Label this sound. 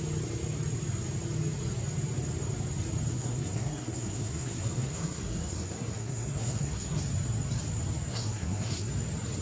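ambient noise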